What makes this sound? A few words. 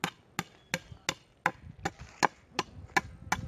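electric drill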